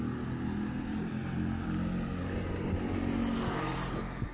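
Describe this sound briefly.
A car driving past.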